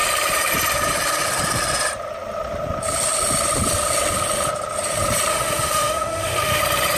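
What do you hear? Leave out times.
Belt-driven wood lathe running with a steady hum while a hand-held turning tool cuts the spinning wooden bowl, a rasping, scraping hiss of shavings that stops and starts several times as the tool is lifted and pressed back in.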